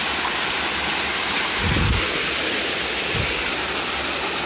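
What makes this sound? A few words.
waterfall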